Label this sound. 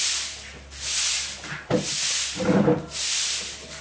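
broom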